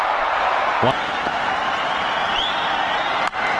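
Stadium crowd noise from a cricket ground, steady cheering and applause after a boundary shot, with a short sharp click about three seconds in.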